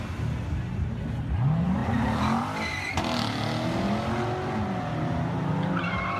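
Chevrolet Corvette C7's V8 revving, its pitch climbing about one and a half seconds in and then rising and falling, while its rear tyres break loose and squeal as it slides through a turn, with the squeal strongest near the end.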